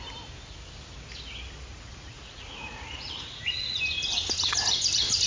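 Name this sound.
turkey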